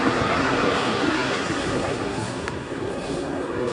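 Valtra tractor's diesel engine idling steadily, close by.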